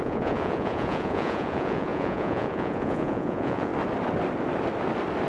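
Wind blowing across the microphone: a steady, loud rushing noise with no let-up.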